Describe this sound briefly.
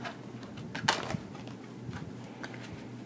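Handling of a Blu-ray steelbook case and disc.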